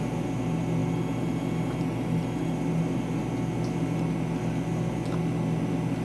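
Steady low mechanical hum, with a few faint snips as small scissors cut into a leathery ball python eggshell.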